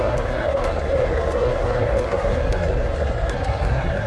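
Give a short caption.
Boosted Rev electric scooter running at full speed, around 24 mph: a steady motor whine over heavy wind and road rumble.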